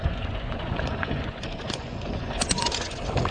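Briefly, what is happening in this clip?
Mountain bike rolling over a rocky dirt trail: tyres crunching on grit and the bike rattling, with frequent sharp knocks as it bumps over rocks, over a low rumble of wind on the microphone.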